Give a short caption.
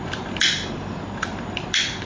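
A few short, sharp clicks at irregular intervals, about four clear ones and some fainter ones, over a quiet room background.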